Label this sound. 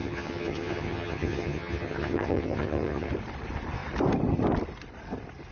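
wind noise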